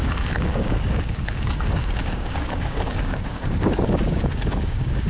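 Wind buffeting the action-camera microphone during a mountain-bike descent of a rocky track, with the crunch and rattle of tyres over loose stones. It dips briefly a little past halfway, then picks up again.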